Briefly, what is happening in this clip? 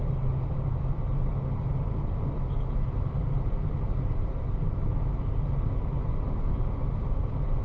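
Running sound heard inside a JR Hokkaido 721 series 3000-subseries electric train under way: a steady low rumble of the wheels and running gear.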